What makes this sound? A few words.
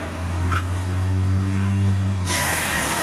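confetti cannon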